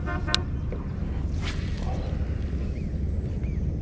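Baitcasting reel: a short buzzing whir as the handle is cranked, ending in a click. Then, under two seconds in, a brief whoosh of a cast with line running off the spool, over a steady low rumble.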